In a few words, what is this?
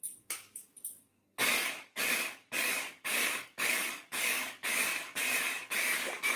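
vegetable chopper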